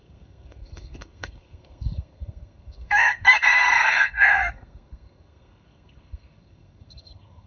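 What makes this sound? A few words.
rooster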